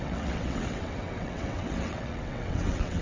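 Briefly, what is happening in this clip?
Freight wagons rolling past on steel wheels, clicking over rail joints with a thin steady wheel squeal.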